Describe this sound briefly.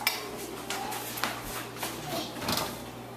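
Scattered small clicks and quiet handling noise.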